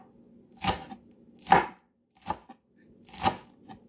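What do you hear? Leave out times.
Cleaver mincing spring onions on a wooden cutting board.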